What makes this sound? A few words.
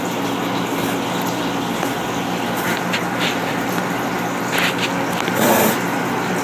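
hum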